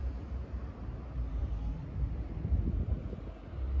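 Wind buffeting the phone's microphone in uneven gusts, heard as a low rumble over a faint outdoor hiss.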